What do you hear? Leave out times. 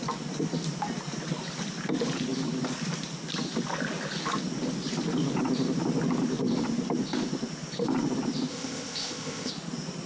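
Kayak paddling: paddle strokes in the water with scattered knocks and drips.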